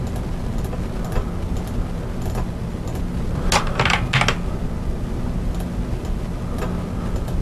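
Scattered computer keyboard clicks, with a short run of louder keystrokes about three and a half seconds in, over a faint steady low hum.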